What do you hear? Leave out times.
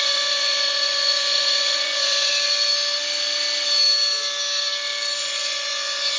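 Table saw running steadily while ripping a wooden board lengthwise.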